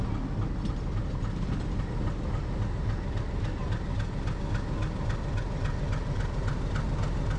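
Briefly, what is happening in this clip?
Diesel locomotive approaching slowly, its engine running with a steady heavy rumble that grows gradually louder, with a faint regular ticking over it.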